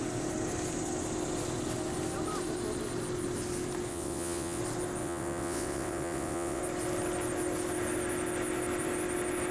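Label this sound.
airplane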